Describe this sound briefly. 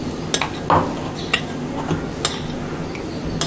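A steel spoon tapping and scraping against a steel bowl and a glass bowl while spice paste is emptied into curd and stirred in: a scatter of light clicks and taps.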